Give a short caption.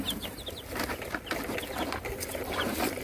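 Chickens clucking, with short high chick peeps, over a steady run of clicks and scrapes from puppies eating with their heads inside a plastic pipe.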